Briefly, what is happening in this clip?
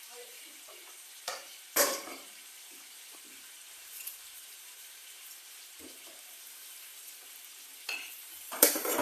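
Kitchenware being handled: a couple of light knocks.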